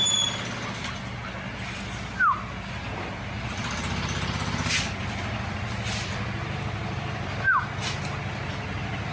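A steady low machine hum throughout, with two short, falling, whistle-like notes about five seconds apart and a brief steady high whistle at the very start.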